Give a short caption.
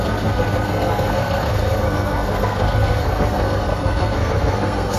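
Myford ML7 lathe running steadily with an even motor and gear hum while the boss of a flywheel is faced.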